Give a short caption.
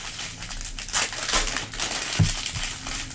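Plastic and foil wrappers crinkling and rustling as trading-card packs are handled and opened.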